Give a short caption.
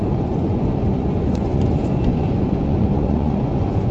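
Steady road and engine drone heard from inside a moving car, with scattered sharp clicks.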